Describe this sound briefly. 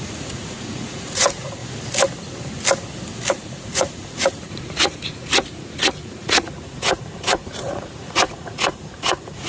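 Kitchen knife chopping celery stalks on a wooden cutting board.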